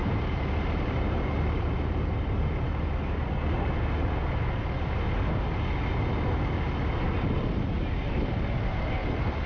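Heavy fire-apparatus diesel engine running steadily, a deep continuous rumble with a faint high whine over it.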